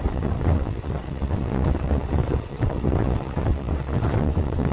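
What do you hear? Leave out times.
Wind buffeting the microphone over the steady rushing rumble of a moving passenger train, as heard from an open window or door.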